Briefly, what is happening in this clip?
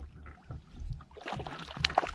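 Hooked trout splashing at the surface right beside a pontoon boat.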